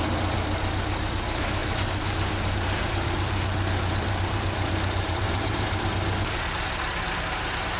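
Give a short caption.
Ford Model A four-cylinder flathead engine running at a steady idle with an even, regular firing beat.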